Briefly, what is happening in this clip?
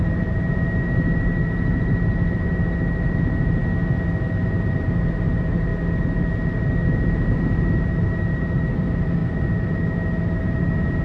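Tour helicopter in steady cruise, heard from inside the cabin: a constant rush of rotor and engine noise with a steady high whine over it.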